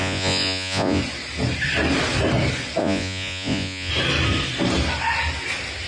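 Tigers calling: a run of short, breathy grunts and hisses in irregular bursts, about two a second at times.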